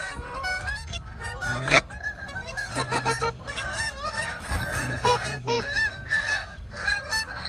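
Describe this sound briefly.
A flock of Canada geese honking in flight, many short calls overlapping without a break.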